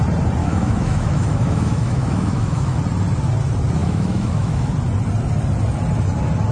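Steady low rumble of a running motor vehicle's engine.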